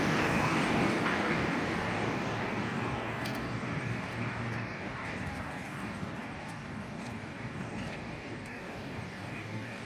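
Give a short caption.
Jet airliner flying over.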